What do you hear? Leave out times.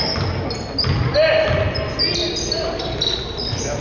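Live basketball game in a gym: a basketball dribbled and bouncing on a hardwood court in short sharp knocks, mixed with players' and spectators' voices calling out, all echoing in the large hall.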